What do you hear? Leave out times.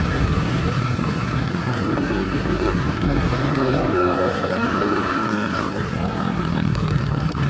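Onboard sound of a KTM 690 SMC's single-cylinder engine under way, the revs rising and falling repeatedly as the rider accelerates, shifts and rolls off for bends, over a steady rush of wind noise.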